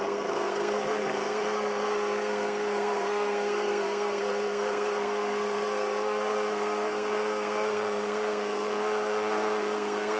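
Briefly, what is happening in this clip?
A steady mechanical whine.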